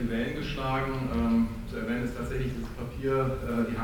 Altstadt-Nord, Köln, Deutschland - cologne, filmforum, cinema
Inside the cinema room of the Filmforum at the Museum Ludwig during the public presentation of the "Urbaner Kongress". The sound of an amplified speech here held by Markus Ambacher in the well carpeted and acoustically damped room atmosphere.
soundmap nrw - social ambiences, art places and topographic field recordings
29 June 2013, 15:20